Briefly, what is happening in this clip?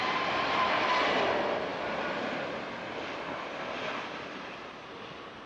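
Boeing 777-200ER on final approach passing close overhead, its Rolls-Royce Trent engines at low thrust.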